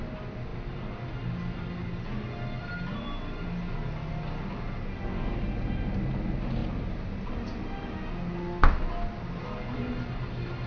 Changhua City, Taiwan - walk in the Street
walking in the Street, Convenience store, Checkout, Traffic Noise, Zoom H4n+ Soundman OKM II